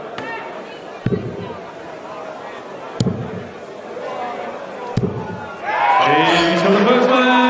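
Three steel-tip darts thudding into a bristle dartboard one after another, about two seconds apart, each a sharp single hit. Voices rise in the last two seconds.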